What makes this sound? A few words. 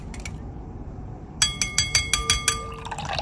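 liquid pouring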